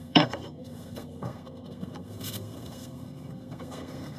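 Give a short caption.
Wooden table-leg pieces of rubberwood and merbau knocking as they are set down and handled on a wooden workbench.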